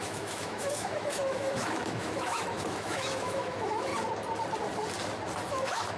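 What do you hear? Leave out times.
A luggage zipper being pulled in a few short strokes amid the rustle of things being packed. A faint wavering tone sits in the background.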